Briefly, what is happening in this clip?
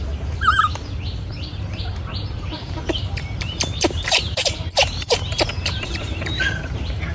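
A disposable diaper being unfolded and fastened around a baby monkey.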